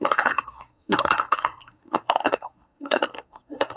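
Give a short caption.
Slate pencils being bitten and chewed close to the microphone: runs of sharp, dry crunches.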